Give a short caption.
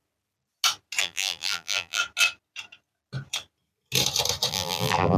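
Plastic toy fruit pieces being handled and set down: bursts of clicks, taps and rustling separated by silent gaps.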